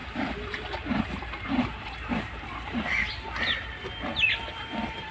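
Horse munching fresh green fodder from a trough: a steady, rhythmic crunching chew, a little under two bites a second. A few high chirps come in near the middle.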